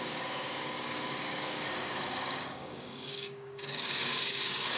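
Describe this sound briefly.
Wood lathe spinning with a steady motor hum while a flat scraper cuts a small jarrah lidded box, a continuous scraping hiss broken by a few brief gaps where the tool lifts off.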